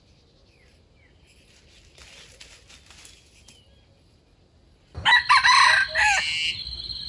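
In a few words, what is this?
rooster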